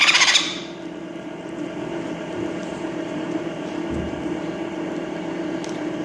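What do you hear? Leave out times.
A parrot chick giving harsh begging calls while being hand-fed.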